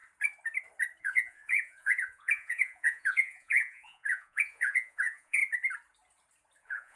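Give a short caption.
Yellow-vented bulbul (trucukan) giving long runs of quick chattering calls, a call to a rival or companion.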